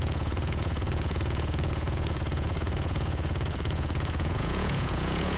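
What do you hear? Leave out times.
Dirt bike engine running loud and close: a steady idle.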